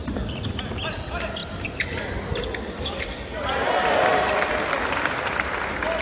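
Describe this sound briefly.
Basketball bouncing on a hardwood gym court during live play.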